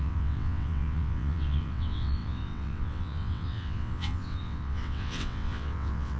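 Steady low rumble of distant road traffic, with a bird chirping briefly about one and a half seconds in and a few sharp clicks from a plastic water bottle being capped and handled near the middle.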